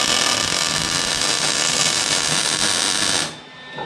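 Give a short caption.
Wire-feed welder laying four welds on the steel truck frame: four stretches of steady, even arc crackle.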